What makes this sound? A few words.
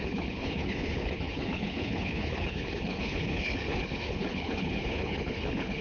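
electric train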